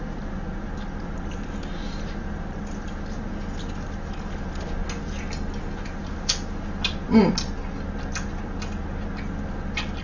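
Close-miked chewing of pizza, with scattered sharp mouth clicks and crust crunches, over a steady low hum. A brief wordless voice sound comes just before seven and a half seconds in.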